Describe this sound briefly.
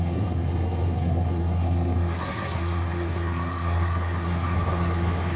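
Ride-on laser screed's engine running steadily as it levels fresh concrete, with a constant mechanical drone and whine.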